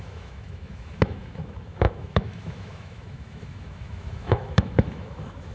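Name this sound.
fireworks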